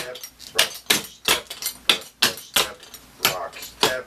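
Clogging shoes with metal taps striking a plywood board: a quick run of about ten sharp taps, some in close pairs, as the dancer works through double steps and a rock step.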